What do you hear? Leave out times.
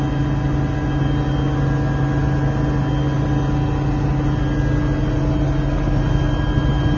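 Helicopter's engine and rotor running steadily, heard from inside the cabin: an even low drone with several constant whining tones above it.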